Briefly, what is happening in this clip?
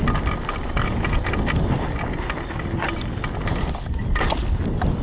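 Downhill mountain bike running fast over a dirt trail: many sharp clicks and rattles from the bike over the bumps.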